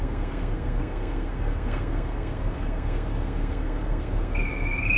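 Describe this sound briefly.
Diesel railcar's DMF14HZ engine idling steadily while the car stands still.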